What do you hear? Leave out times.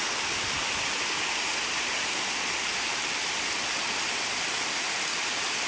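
Mountain stream rushing over boulders and a small waterfall: a steady, unbroken rush of falling and splashing water.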